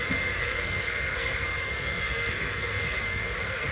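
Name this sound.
power drill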